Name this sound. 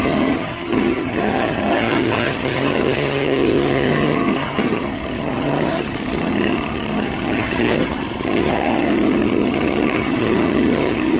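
dirt bike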